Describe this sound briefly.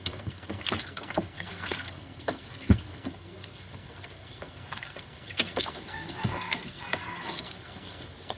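Knocks and clatter on a wooden boat's bow as a fishing line is hauled in by hand.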